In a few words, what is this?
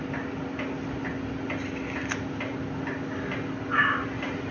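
hand rubbing powder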